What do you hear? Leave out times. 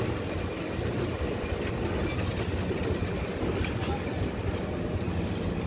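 Steady low rumble of a moving vehicle with road and wind noise, heard from on board while it drives along.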